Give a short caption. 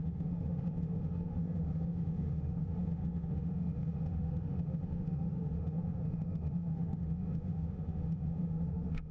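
Steady low rumble of wind and road vibration on a bicycle-mounted camera riding along a paved bike path.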